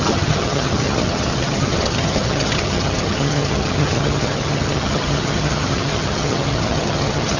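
Strong wind blowing: a steady, even rushing hiss with faint scattered ticks.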